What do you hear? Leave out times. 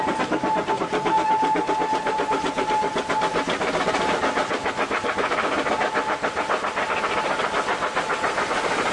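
Two narrow-gauge steam tank locomotives double-heading a train pass close by, their exhaust beats chuffing rapidly and loudly.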